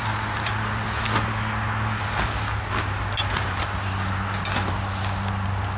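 A few light metallic clicks of tongs against the wire grill of a charcoal shichirin as the grilling food is turned, over a steady low engine-like hum.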